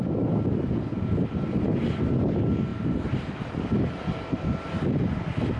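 Jet airliner engines running at climb power as the airliner climbs away after takeoff, with a thin steady whine that stops about four and a half seconds in. Strong gusting wind buffets the microphone throughout.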